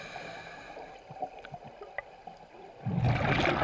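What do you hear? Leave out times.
Scuba diver breathing through a regulator underwater.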